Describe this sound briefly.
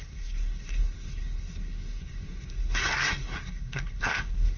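4000-grit sandpaper rubbing on a plastic headlight lens: faint steady sanding.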